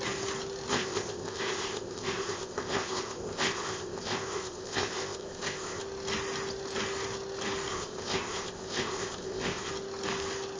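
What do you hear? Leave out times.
Retrol model beam steam engine running steadily: the rhythmic chuff and clatter of its cylinder, valve gear and beam linkage in a quick, even beat, with a steady hum underneath.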